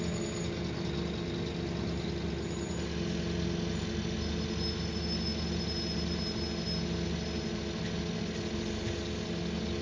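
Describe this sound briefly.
Scania N230UD OmniDekka double-decker bus's five-cylinder diesel engine running steadily at low revs, heard from inside the passenger saloon, largely idling in stop-start traffic.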